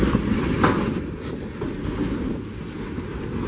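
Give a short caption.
Finger Lakes Railway freight train's cars rolling past: a loud, continuous rumble of steel wheels on rail, with repeated clicking as the wheels cross rail joints.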